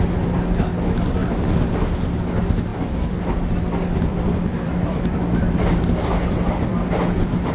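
A JR 113 series electric train running at speed, heard from inside the car: the MT54 traction motors hum at a steady, even pitch over the rumble of wheels on rail.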